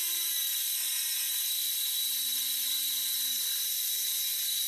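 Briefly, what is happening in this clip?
Dremel rotary tool with an emery-impregnated wheel grinding into an aluminium AR-15 lower receiver. The motor whine falls steadily in pitch as the wheel is pressed into the metal and bogs under the load.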